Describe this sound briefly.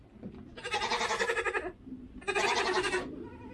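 Goats bleating, about seven long, wavering bleats one after another with short gaps between them. They are newly arrived young goats, just separated from each other, calling after each other.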